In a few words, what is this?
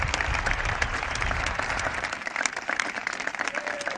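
applause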